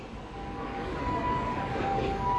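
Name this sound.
split-flap display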